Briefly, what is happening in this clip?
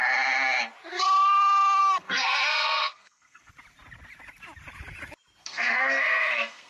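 Sheep and goats bleating.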